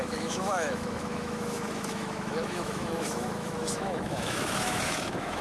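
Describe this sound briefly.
Wind buffeting the microphone and irregular handling knocks as the inflatable boat gets under way.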